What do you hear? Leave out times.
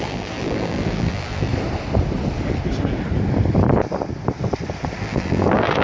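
Gusty wind buffeting the microphone in uneven surges, with crunching from footsteps on loose stones and rubble.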